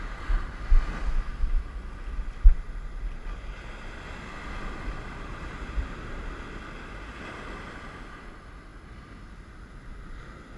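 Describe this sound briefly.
Ocean surf breaking and washing up the beach, its hiss swelling and fading with each wave. Wind buffets the microphone in several low thumps.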